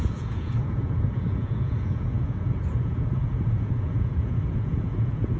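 Steady low rumble of a motor vehicle, holding an even level throughout, with no bird calls standing out.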